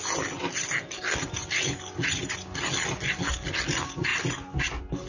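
Metal fork scraping and stirring through flour as liquid is mixed into it in a bowl, in quick irregular strokes about two or three a second.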